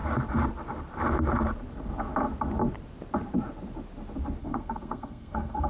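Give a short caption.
Irregular knocks, clicks and clatter of gear being handled aboard a plastic fishing kayak, with a few sharper knocks standing out.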